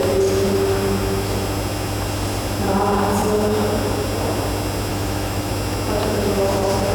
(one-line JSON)
{"title": "Berlin Klosterstr - quiet subway station", "date": "2009-12-06 22:15:00", "description": "sunday night quiet subway station. buzz and beeps of lamps and electric devices. people talking. steps.", "latitude": "52.52", "longitude": "13.41", "altitude": "39", "timezone": "Europe/Berlin"}